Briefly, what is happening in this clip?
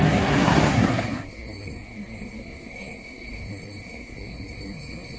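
Small sea waves washing ashore with wind on the microphone.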